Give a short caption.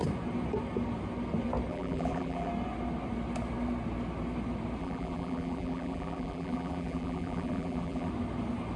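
A steady low hum with a constant tone, with a few sharp clicks and knocks scattered through it, the loudest two late on.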